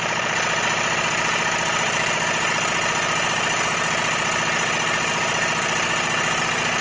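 Live-steam model traction engine running fast on steam, giving a quick, even chuffing beat with mechanical clatter at a steady pace.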